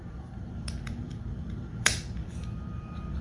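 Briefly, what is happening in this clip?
Hard plastic toy parts clicking and snapping together: a gray plastic panel being pressed onto the pegs of a black plastic cage accessory for a Transformers figure. A few sharp clicks.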